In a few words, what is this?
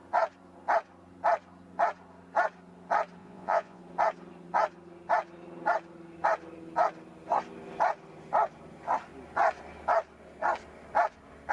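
dog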